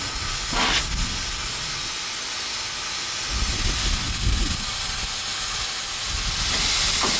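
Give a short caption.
Steam locomotive #4960, a 2-8-2 Mikado, standing and hissing steam.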